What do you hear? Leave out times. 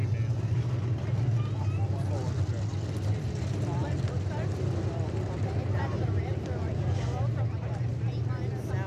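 Stock car engines running at low speed, a steady drone, with people's voices faintly over it.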